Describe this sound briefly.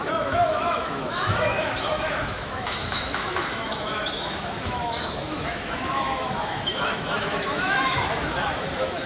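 Basketball game sound in a large gym: a basketball bouncing on the hardwood court amid constant crowd chatter, with the room's echo.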